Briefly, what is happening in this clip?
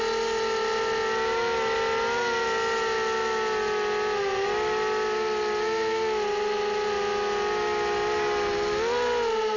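Brushless motors and propellers of a QAV250 FPV quadcopter in flight, heard from its onboard camera as a steady high whine.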